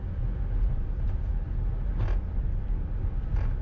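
Wolmi Sea Train monorail car running along its elevated guideway: a steady low rumble, with one short, sharper noise about two seconds in.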